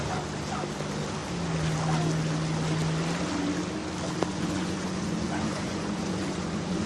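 A boat engine droning steadily, its pitch shifting slightly a few times, over a constant rush of wind and water noise.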